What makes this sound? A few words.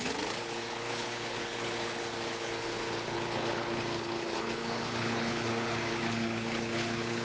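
lawn mower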